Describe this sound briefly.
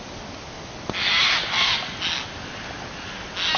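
Eurasian jays giving harsh, rasping screeches, short calls in clusters of two to four, repeated over and over.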